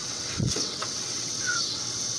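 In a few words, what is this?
insects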